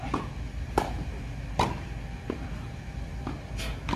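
Tennis rally on a grass court: a series of sharp pops as the ball is struck by the rackets and bounces, unevenly spaced about half a second to a second apart, over a low steady rumble.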